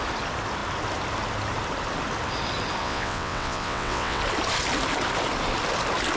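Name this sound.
stream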